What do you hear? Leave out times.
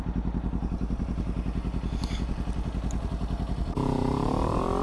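Motorcycle engine idling with a steady, fast pulse.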